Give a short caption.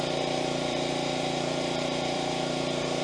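Honda GC160 single-cylinder engine on a pressure washer, running steadily at constant speed. Its cracked crankcase has been patched with block sealer.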